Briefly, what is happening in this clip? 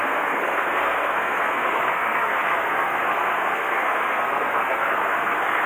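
Mountain stream water rushing steadily over rocks.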